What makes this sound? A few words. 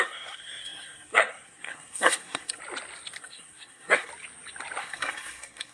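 water splashing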